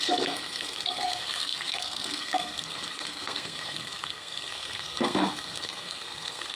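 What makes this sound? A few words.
frying onions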